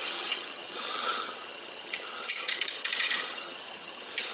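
Loose steel parts clinking against each other as they are handled: a cluster of sharp metallic clinks with a short ring about halfway through, and another clink near the end.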